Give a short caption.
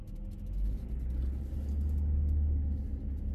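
Cabin noise of a car pulling away from a stop and driving on.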